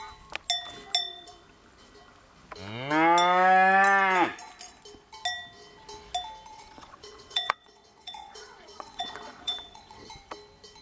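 A cow moos once, one long call about two and a half seconds in that starts low, rises and then holds. Around it, a cowbell clinks irregularly as the cattle move.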